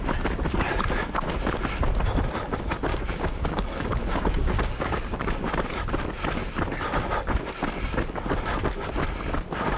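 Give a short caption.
Running footsteps on a road with wind buffeting the microphone.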